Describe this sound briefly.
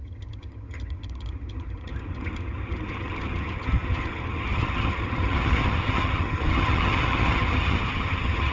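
Mountain bike rolling fast down a dirt trail.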